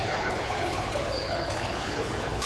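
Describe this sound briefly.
Badminton rally in a large hall: a string of sharp racket strikes on the shuttlecock, with brief high shoe squeaks on the court floor, over a steady low hum of the hall.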